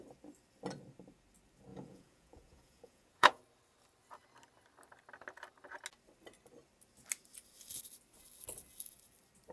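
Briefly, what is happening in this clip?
Scattered metal clicks, clinks and knocks as a steel puck padlock and door hasp are handled, with keys jangling.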